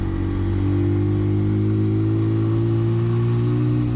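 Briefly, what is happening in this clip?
Brixton BX5 motorcycle engine running while riding.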